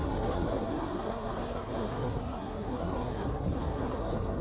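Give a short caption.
Wind rushing over the microphone of a paraglider's harness-mounted camera in flight.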